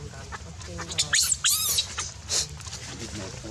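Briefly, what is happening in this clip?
Baby macaque screaming in distress while an adult monkey grabs and pins it.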